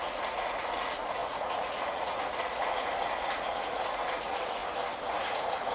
Yville-sur-Seine, France - Rain in a barn
We are hidden in a barn, during a powerful rain.